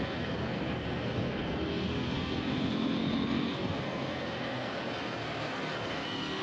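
KTM 890 SMT's parallel-twin engine running on the move, under a steady rush of wind, with a faint engine note that rises and fades in pitch now and then.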